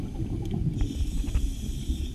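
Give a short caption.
Scuba diver breathing through a regulator underwater.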